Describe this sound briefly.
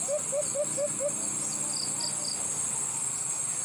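White-eared brown dove cooing.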